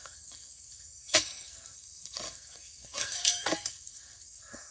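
A long-handled pruning chisel knocks sharply once into the base of an oil palm frond about one and a half seconds in. A short run of cracking and crackling follows around three and a half seconds in as the blade works into the frond.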